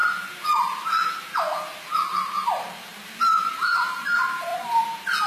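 Hooded butcherbird singing: a run of clear whistled notes, several of them sliding sharply down in pitch.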